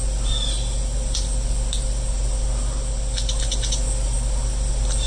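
A scatter of small, light metallic clicks and taps as the layers of a Swiss Army knife are handled, with the scissor layer being fitted onto the pins. A steady low hum runs underneath.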